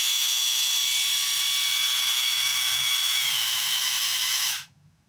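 A small electric motor buzzing at a steady high pitch. It dips slightly in pitch about three and a half seconds in and cuts off suddenly about four and a half seconds in.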